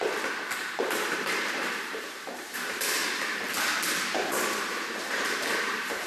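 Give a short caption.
Rubber playground ball being kicked and bouncing on the floor: a series of sharp thuds, about six strong ones, each ringing on in the echo of a large hall.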